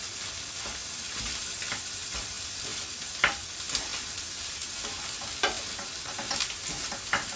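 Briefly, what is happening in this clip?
Day-old rice and egg sizzling in a frying pan, stirred with a wooden spatula that knocks and scrapes against the pan at irregular moments.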